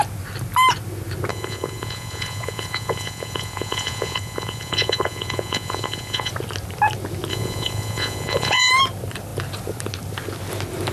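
Young kittens mewing in thin, high cries: a few short ones near the start and a louder, longer one about eight and a half seconds in. Under them runs a steady patter of small wet clicks and smacks from a kitten suckling milk from a nursing bottle.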